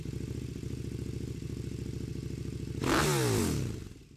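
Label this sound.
motorcycle engine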